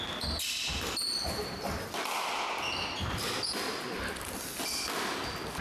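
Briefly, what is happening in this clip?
Squash rally: the ball smacks again and again off rackets and the court walls, with short high squeaks of shoes on the wooden floor between the hits.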